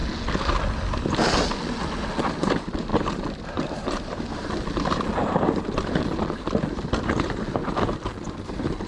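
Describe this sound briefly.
Cube Stereo Hybrid 140 electric mountain bike ridden fast over a rough dirt and stony trail: a continuous clatter of tyres on loose stones and ground, with frequent irregular knocks and rattles from the bike.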